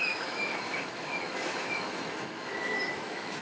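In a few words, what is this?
freight train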